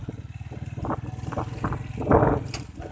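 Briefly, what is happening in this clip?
Small motorcycle riding along a rough dirt track: a steady engine drone with frequent rattles and knocks as the bike goes over bumps.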